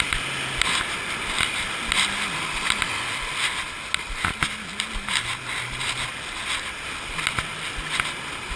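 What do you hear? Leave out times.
Ocean surf washing up the beach, a steady hiss heard through a waterproof GoPro housing, with many irregular sharp knocks from the housing bumping as it swings on its cord around the walker's neck.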